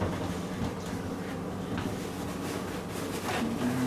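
Kitchen clean-up at the sink and counter: a sharp knock about two-thirds of the way through and a lighter one near the end, over a steady low hum.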